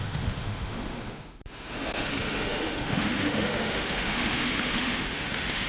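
Model train of Stephenson's Rocket with its open coaches running on the layout's track, an even rattling noise of wheels on rails. It drops out briefly about one and a half seconds in, then grows louder as the train passes close.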